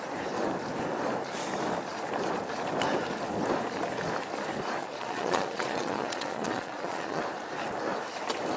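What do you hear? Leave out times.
Mountain bike (Mongoose Tyax) rolling fast over a sandy, bumpy dirt track: steady tyre crunch and the bike's rattle, heard close from a handlebar-mounted camera, with a few sharper knocks over bumps.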